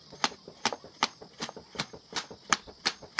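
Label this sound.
sizzling, knife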